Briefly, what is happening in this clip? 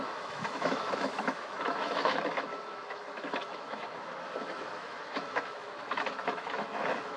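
Diesel engines of a wheel loader and dump trucks running, with a reversing alarm beeping over them.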